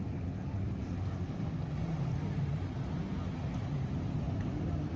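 A boat's engine running steadily: a low drone whose pitch wavers slowly up and down, under a steady hiss of water and wind.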